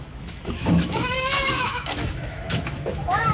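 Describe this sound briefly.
Sheep bleating several times.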